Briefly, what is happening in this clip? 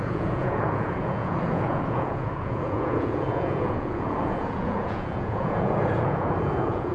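Jet airliner engines running at takeoff thrust.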